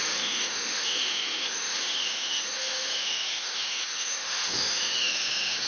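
Electric grinder running with a high steady whine, its abrasive disc grinding a small steel piece held in locking pliers; the whine wavers slightly in pitch.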